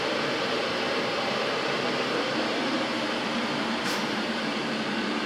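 Steady whoosh and hum of a ventilation or air-conditioning fan running, even throughout.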